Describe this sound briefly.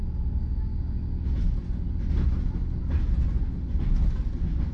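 Running noise of a passenger train heard from on board.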